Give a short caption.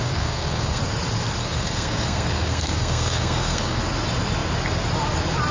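Steady high-pitched chorus of insects, with a low steady rumble beneath and a few sharp clicks scattered through.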